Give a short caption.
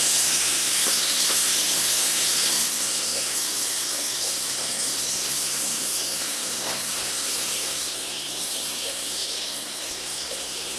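Compressed-air gravity-feed spray gun hissing steadily as it sprays paint, the hiss shifting in strength a few times.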